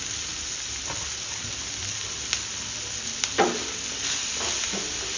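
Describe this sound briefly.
Kulcha frying in plenty of butter in a flat nonstick pan.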